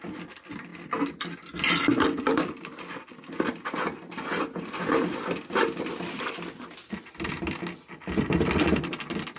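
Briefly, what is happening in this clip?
Predator 224 small engine handled and its flywheel turned by hand, giving irregular clicks, knocks and rattling.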